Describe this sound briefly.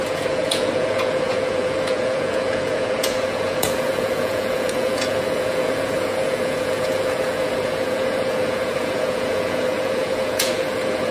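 Steady hum with a hiss from a Jäckle ProTIG 220 AC/DC TIG welding setup running during tack welding on steel, with a few sharp ticks now and then.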